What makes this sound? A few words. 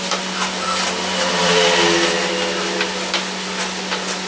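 masking tape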